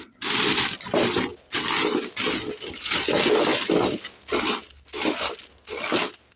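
Clear plastic bag full of small plastic toy animals crinkling as hands press and shake it, in a quick run of short rustling bursts.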